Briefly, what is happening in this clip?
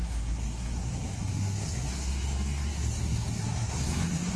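Road vehicle engines running steadily with a low drone: a loaded cargo truck climbing away up a steep hairpin while cars and a minibus drive past close by.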